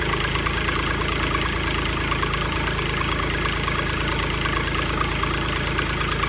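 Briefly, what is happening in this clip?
Kubota D722 three-cylinder diesel engine running steadily at idle on its first start, running smoothly.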